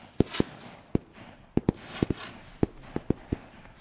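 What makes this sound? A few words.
firework cake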